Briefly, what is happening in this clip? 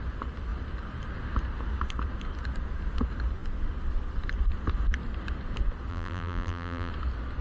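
Low wind rumble on a helmet-mounted action camera sealed in its waterproof case while cycling.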